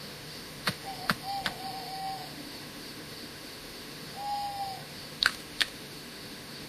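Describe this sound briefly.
Night ambience: crickets chirping in a steady, rapid high pulse.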